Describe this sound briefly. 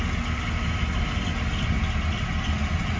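Heavy earthmoving machine's diesel engine running steadily, its pitch dropping a little and later rising back.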